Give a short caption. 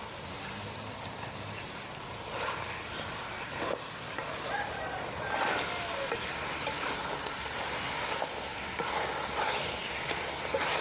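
A wooden spoon stirring chopped raw pork leg in a large aluminium pot of caramelised palm sugar, scraping against the meat and the pot.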